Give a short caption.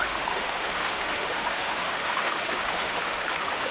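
Shallow river water flowing over stones: a steady rushing babble with many small splashes and crackles.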